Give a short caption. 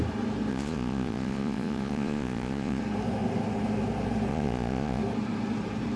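A steady low mechanical hum, like a fan or appliance running.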